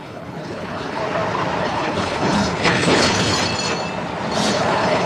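MAN truck's engine running as the lorry comes to a halt, with a brief high squeal about three seconds in and two short hisses near the end.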